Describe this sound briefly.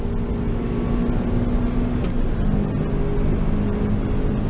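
Scion FR-S's 2.0-litre flat-four engine at high revs, heard inside the cabin through an aftermarket header and Tomei Ti80 titanium exhaust.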